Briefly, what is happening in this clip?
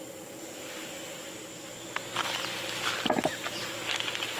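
Bare tomahawk rib bone set down on a round wooden cutting board.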